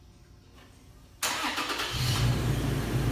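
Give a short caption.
2017 Toyota Tacoma engine being remote-started from the factory key fob.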